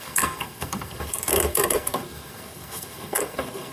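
Hands working rubber fuel line and push-fit fuel line unions on a fuel pump assembly: a sharp click about half a second in, a cluster of rubbing and clicking around the middle, and another click near the end.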